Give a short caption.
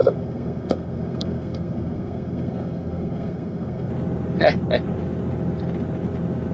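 Steady low room hum, with a few brief vocal sounds from a man.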